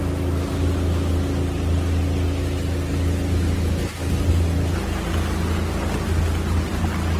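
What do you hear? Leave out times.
Outboard motor of a small fishing boat running steadily at trolling speed: a constant low drone with the rush of water and wind over it.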